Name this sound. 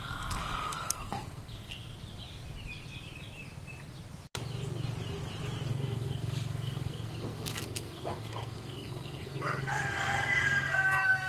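rooster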